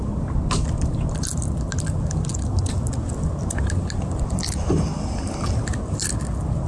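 Needle-nose pliers working a hook out of a grunt's mouth: irregular sharp clicks and scraping, metal on hook and fish jaw.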